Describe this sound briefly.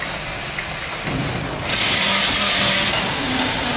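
Automatic carton folding and sealing machine running steadily.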